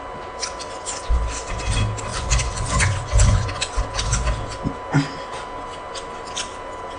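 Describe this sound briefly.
Close-miked chewing and crunching of a fried chicken sandwich and French fries, with many small wet mouth clicks, in four spells of heavier chewing. A faint steady high tone runs underneath.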